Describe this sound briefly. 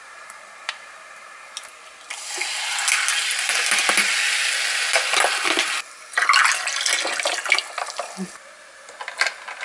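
Drink poured over ice cubes in a glass mug.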